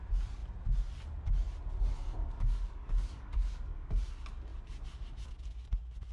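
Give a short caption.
Hands rubbing firmly back and forth over griptape through a sheet of its backing paper, pressing it onto a skateboard deck to work out air bubbles.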